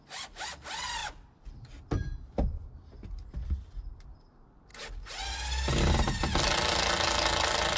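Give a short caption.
Cordless drill driving screws into wooden framing.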